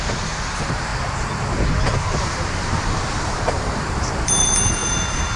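Wind and riding rumble on a helmet-mounted camera's microphone as a bicycle rolls along. Near the end a bicycle bell is struck once and keeps ringing.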